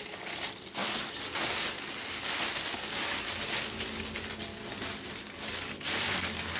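Thin plastic carrier bag crinkling and rustling irregularly as it is handled, its top twisted and knotted shut around a packed tent.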